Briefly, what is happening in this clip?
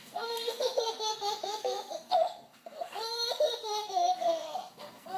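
A baby laughing hard in repeated high-pitched fits, with short pauses for breath between them.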